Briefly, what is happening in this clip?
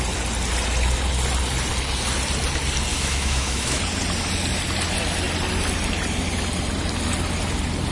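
Wind and water noise aboard a sailing yacht under way, over a steady low rumble.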